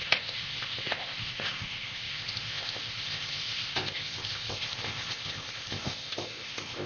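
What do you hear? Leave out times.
Garlic frying in oil in a stainless steel skillet, with a stick of butter scraped in and stirred with a spatula. Sharp crackles and pops come first.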